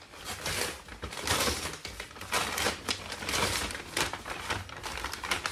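Brown kraft-paper Amazon mailer bag being torn open and crumpled by hand: loud paper crackling and tearing, coming again and again in uneven spells.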